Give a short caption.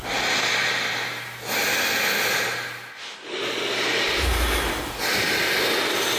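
Close-miked human breathing, recorded and worked into an installation soundtrack: a string of slow, loud breaths in and out, several of them with a deep rumble as they begin.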